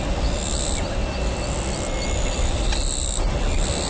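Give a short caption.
Outdoor summer ambience.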